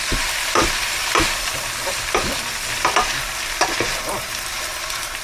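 Spaghetti sizzling in a frying pan while two wooden spatulas toss it, the spatulas knocking sharply against the pan several times, mostly in the first two-thirds.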